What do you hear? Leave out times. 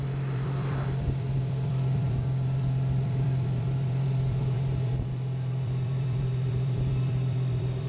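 Honda Gold Wing's flat-six engine running steadily at a cruise, mixed with wind and road noise, heard from the rider's seat.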